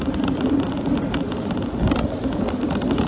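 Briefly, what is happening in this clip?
Steady tyre and wind noise from a bicycle riding along a paved road.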